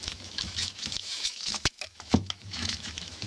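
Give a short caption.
Stiff polypropylene broom bristles rustling and crackling under gloved hands as copper wire is threaded and pulled tight around them, with a dense run of small clicks and scratches.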